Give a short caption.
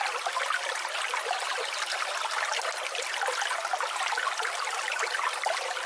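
Stream water flowing over stones, a steady babbling that never lets up.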